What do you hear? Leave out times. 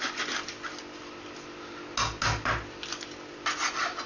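Kitchen knife cutting a raw whole chicken apart at the joints on a bamboo cutting board: scraping and slicing through skin and joint.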